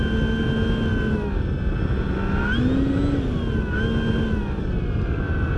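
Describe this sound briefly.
Radio-controlled airplane's motor and propeller whining in flight, heard from a camera on the plane.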